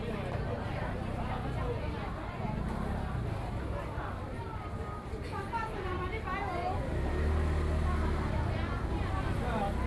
Lane, Section, Sānhé Rd, Sanzhong District - Traditional markets
New Taipei City, Taiwan